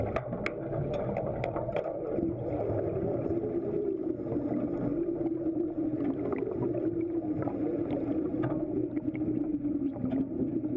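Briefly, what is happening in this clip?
Underwater gurgling and rumbling of bubbles around a diver's helmet.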